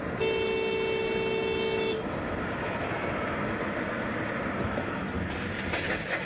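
Car horn sounding one steady blast of about a second and a half over the steady road and engine noise of a moving car, heard from inside it. Near the end come a few sharp knocks and clatter as a motorcycle goes down beside the car.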